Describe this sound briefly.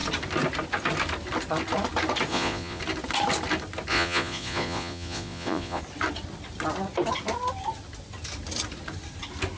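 Irregular sharp taps and clicks of a newly caught oriental magpie-robin hopping and fluttering against the walls of a clear plastic-jar cage, the restless jumping of a bird not yet used to the cage.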